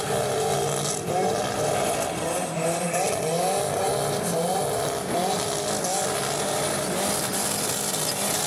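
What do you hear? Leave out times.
A Chevrolet Chevette drift car's engine revving hard and bouncing up and down in pitch while its rear tyres squeal and skid through donuts.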